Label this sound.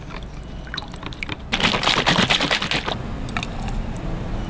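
paint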